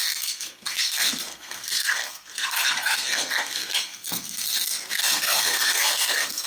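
Long latex modelling balloon being twisted into small bubbles and locks: the rubber squeaks and rubs under the hands in short, irregular bursts.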